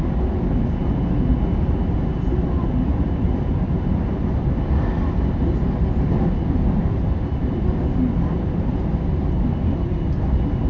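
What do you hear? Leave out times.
JR West 223 series 0-subseries electric train (Toshiba GTO inverter motor car) running along the line, heard from inside the car: a steady rumble of wheels on rail with a thin steady high tone above it.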